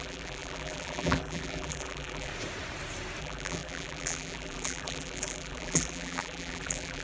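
Soft rustling and a few short thumps from a puppy pawing and nosing at a ball toy on a padded dog bed, over steady room hiss. The louder thump comes about one and a half seconds in, another about six seconds in.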